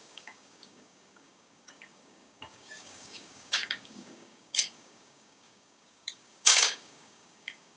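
A few sparse small metal clicks and taps from circlip pliers working the little retaining clip off the end of the shaft that holds a Citroën 2CV engine's auto advance unit, with one louder, slightly longer scraping click about six and a half seconds in.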